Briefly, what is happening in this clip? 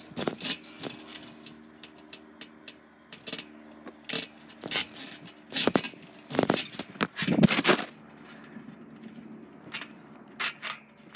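Someone jumping on a backyard trampoline: irregular thumps of the mat with the metal springs rattling and creaking.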